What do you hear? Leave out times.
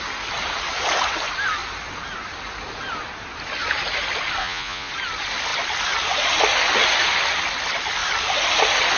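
Sea surf.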